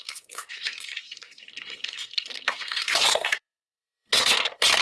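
Magnetic balls clicking and rattling as they are handled: a stream of small clicks that grows louder and stops suddenly about three and a half seconds in, then after a short pause a run of loud clacks.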